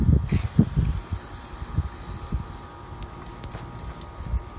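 A hand-held spray nozzle hisses steadily for about two and a half seconds over soapy rubber roof molding, then cuts off suddenly. A few handling knocks come near the start.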